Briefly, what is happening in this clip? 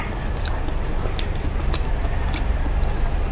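A person chewing food close to a clip-on microphone, with small wet mouth clicks and ticks.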